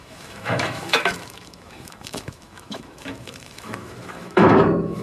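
Fabric rustling as a hoodie is pulled on, with scattered small clicks and one louder brush of cloth about four and a half seconds in.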